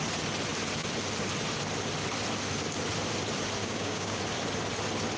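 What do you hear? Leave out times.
Steady hiss of background noise, with a few faint sharp snaps as water spinach stems are broken by hand.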